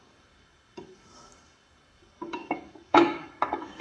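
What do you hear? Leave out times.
Metal clicks and clinks as a Mopar 361 big-block camshaft is worked out of the engine block with locking pliers clamped on its nose: a few single clicks.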